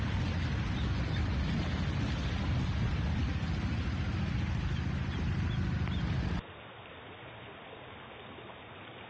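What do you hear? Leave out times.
Traffic wading through a flooded road in heavy rain: bus and motorcycle engines running, tyres splashing through standing water, and a steady hiss of rain.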